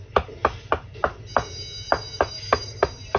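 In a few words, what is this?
tapping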